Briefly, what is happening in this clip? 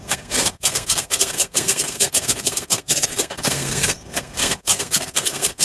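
Typewriter typing: a rapid, uneven run of key strokes with a few short pauses.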